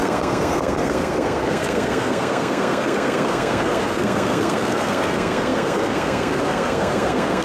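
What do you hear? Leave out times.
Rain-swollen stream flowing steadily over rocks and stones.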